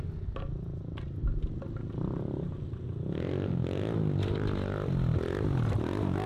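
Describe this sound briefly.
Pit bike engine being ridden and revved up and down repeatedly.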